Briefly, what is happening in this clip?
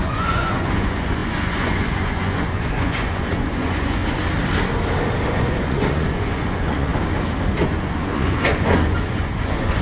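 Freight train's flatcars rolling past: a steady rumble of steel wheels on rail.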